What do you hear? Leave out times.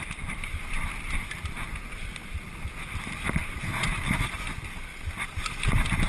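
Mountain bike rolling fast over a rough dirt track, with wind rushing across the bar-mounted camera's microphone. Knocks and rattles from the bike come through the mount as it hits bumps, several times.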